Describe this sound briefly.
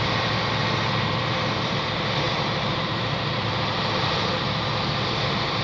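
A moving vehicle heard from inside the cabin: steady engine hum and road noise.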